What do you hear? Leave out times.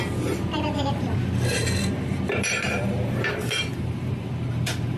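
Electric arc welding on a truck's rear axle housing, where the spindle joins it.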